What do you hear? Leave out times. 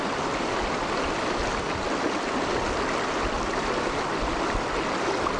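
Fast river current rushing steadily over a submerged rock ledge, breaking into whitewater along its edge.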